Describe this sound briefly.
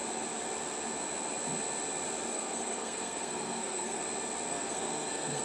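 A Mirror-o-Matic mirror-making machine running steadily, a constant motor hum with a faint high whine, as its overarm strokes a polishing tool over a 33 cm glass mirror on the turning table. Faint soft ticks come now and then.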